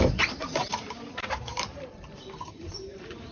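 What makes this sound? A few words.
knife chopping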